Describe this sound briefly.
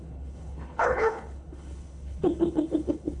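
A dog vocalizing in short bouts, several times, over a low steady hum.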